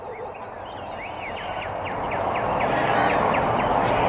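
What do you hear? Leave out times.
Nature ambience fading in: a steady rushing noise with birds chirping over it, growing louder.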